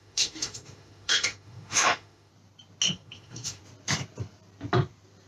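Glass jar of honey being opened and handled on a kitchen counter: about eight sharp clinks and knocks of the lid, the glass and a metal knife against the jar.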